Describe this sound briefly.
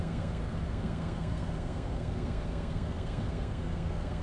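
Leyland Olympian double-decker bus's diesel engine heard from the upper deck while under way, a steady low drone.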